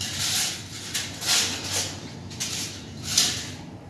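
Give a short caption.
Thermocol (styrofoam) packing pieces scraping and rustling against a cardboard box and plastic wrap as they are pulled out, in a run of irregular noisy bursts.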